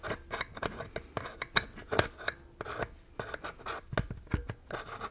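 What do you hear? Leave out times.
Close-miked ASMR trigger sounds: hands and tools scratching, scraping and tapping right at the microphone, an unbroken run of irregular clicks and scratchy strokes.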